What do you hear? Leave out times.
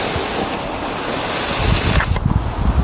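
Wind hiss and rumble on the microphone.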